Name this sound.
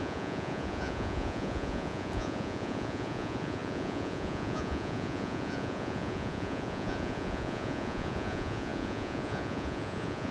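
goose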